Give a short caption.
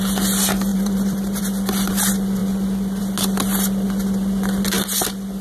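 Stiff cardboard pattern cards being handled and shuffled, with scattered light rustles and taps, over a steady low electrical hum.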